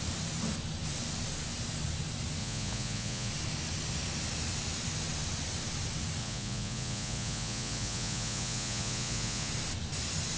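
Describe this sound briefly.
Airbrush spraying paint: a steady high air hiss that breaks off briefly a few times.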